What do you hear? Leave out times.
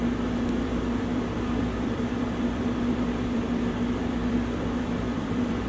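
Steady machine hum with a constant low tone over an even rumble, unchanging throughout.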